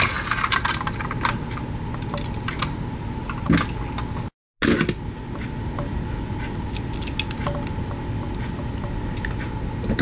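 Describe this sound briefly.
Toy trams and buses clattering and clicking against each other in a plastic storage box as a hand rummages through them, in bursts of rattling.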